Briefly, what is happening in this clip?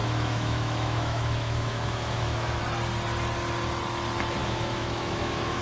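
Computerized single-needle quilting machines running on a factory floor: a steady mechanical hum with several steady tones.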